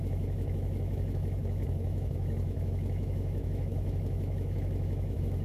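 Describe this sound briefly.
6th-gen Chevrolet Camaro V8 idling through a Flowmaster midpipe and Flowmaster 10 Series mufflers, heard at the quad tailpipes as a steady low drone.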